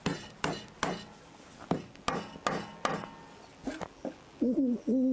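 Rubber mallet knocking on a Honda CBR1000F's rocker cover to break it free of the cylinder head: two runs of four dull knocks, about three a second, then a few lighter taps. Near the end come several short low hooting calls.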